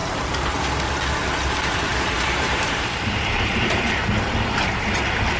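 Soy-based sauce with caramelized onions bubbling and sizzling in a frying pan as it reduces, a steady fine crackle, with soft low knocks of a silicone spatula stirring through it in the second half.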